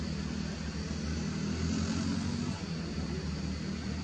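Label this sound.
RC airplane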